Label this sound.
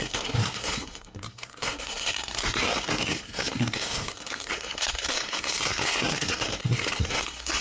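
card pack wrapper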